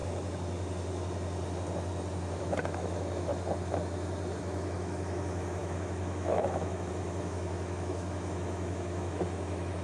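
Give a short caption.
A steady low hum with a few small knocks.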